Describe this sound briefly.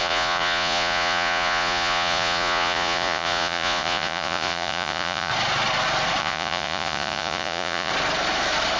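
Eurocopter AS365 N3+ Dauphin twin-turbine helicopter in a low hover, its main rotor and Fenestron ducted tail fan running at a steady, loud level with a constant tonal whine over the rotor noise.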